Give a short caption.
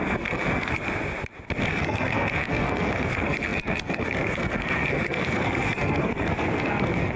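Strong storm wind from Hurricane Irene blasting across the microphone in a loud, steady rush.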